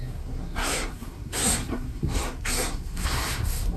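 Felt-tip marker writing on a sheet of paper: a run of short, scratchy strokes.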